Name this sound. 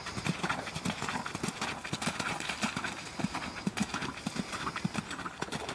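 horse hooves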